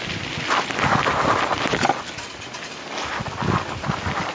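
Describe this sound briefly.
Footsteps and rustling in dry grass and gravel, with irregular scuffs and knocks from a handheld camera being moved about.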